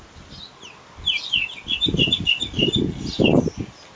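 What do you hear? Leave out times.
Small birds calling.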